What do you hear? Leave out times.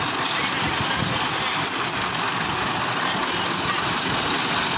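Tractor engine running steadily while driving a Bharat Baler round baler through its PTO, the baler's pickup and chains working as it gathers loose fibre. The noise is steady and dense.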